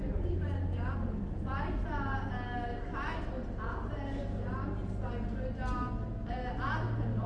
Święta Lipka, Poland, church yard
people coming out of church after the concert
12 August 2014